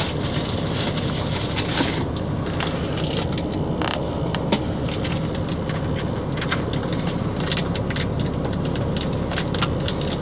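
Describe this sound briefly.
Steady low rumble of a vehicle, even in level throughout, with scattered light clicks and rattles over it.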